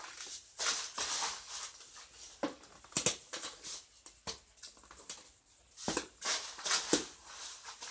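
Wet cement mortar being scooped by hand from a plastic basin and pressed onto a wire-mesh stove frame: a run of short, irregular scraping strokes.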